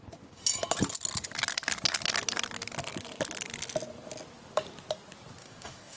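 Aerosol spray-paint can being shaken, its mixing ball rattling fast, then a steady hiss of paint spraying from about five and a half seconds in.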